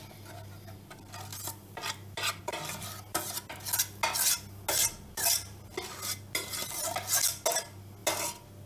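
A spoon scraping and knocking against the inside of a glass bowl in quick, irregular strokes as thick hot milk pudding is scraped out of it.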